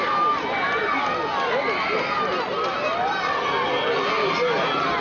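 Crowd of spectators' overlapping voices, many talking and calling out at once, with no single voice standing out.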